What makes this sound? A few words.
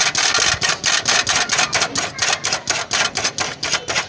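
nut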